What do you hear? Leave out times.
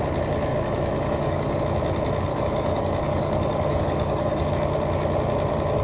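Detroit Diesel Series 60 diesel engine of a 2002 MCI D4000 coach, heard from the back of the cabin.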